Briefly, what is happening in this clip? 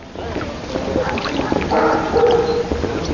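Footsteps of a group of people walking on wooden boards: many uneven knocks.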